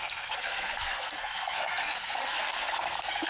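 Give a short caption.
Continuous splashing and churning of shallow water as a crowd of pond-raised bawal (pacu) thrash inside a drawn seine net while they are scooped out by hand.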